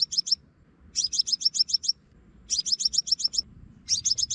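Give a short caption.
Crimson sunbird call played as a trapping lure.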